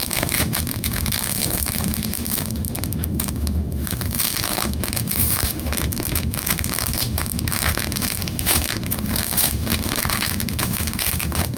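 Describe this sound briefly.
Foil Pokémon booster pack wrapper being torn open and crinkled by hand.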